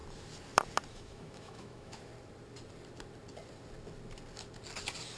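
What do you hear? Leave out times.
Pages of a paper colouring book being turned and smoothed flat by hand: paper rustling and sliding in several stretches, with scattered light taps and clicks.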